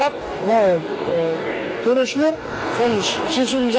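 Only speech: a man talking, over the steady background hubbub of a crowded hall.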